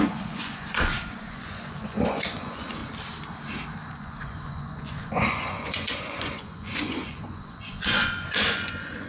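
Scattered metal clicks and clinks of a torque wrench and socket being worked on a compact tractor's front frame bolts, with two sharper, ringing clicks about half a second apart near the end.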